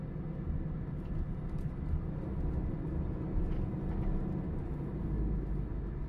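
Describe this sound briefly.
Mercedes-Benz O550 Integro coach's diesel engine idling steadily, a low rumble.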